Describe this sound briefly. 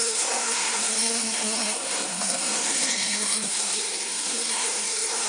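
Corded electric hand drill in a drill-press stand, running with a steady whine.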